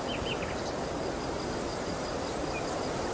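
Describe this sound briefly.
Open-field outdoor ambience: a steady rushing noise like wind over the field, a continuous high insect trill, and short bird chirps scattered throughout.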